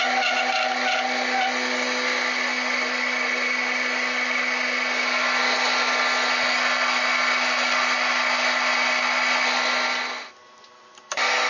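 Metal lathe running with a steady motor hum while it cuts a spinning brass rod, with a hiss of cutting over the hum. The sound stops for about a second near the end and then starts again.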